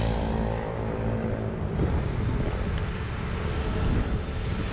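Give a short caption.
Street traffic and wind noise picked up by a camera riding on a moving bicycle.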